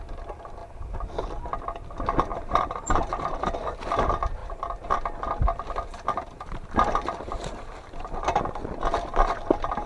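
Mountain bike rattling and clattering over a rough dry dirt singletrack, with quick ratchety clicking from the drivetrain and a steady low rumble underneath.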